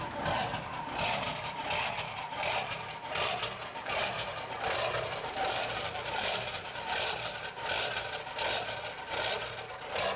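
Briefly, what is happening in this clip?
Ford 7.3L Powerstroke turbo-diesel V8 catching with the pedal floored.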